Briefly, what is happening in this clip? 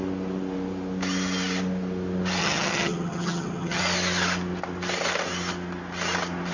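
Cordless drill with a wood bit running steadily as it bores a hole through a scooter's plastic body panel.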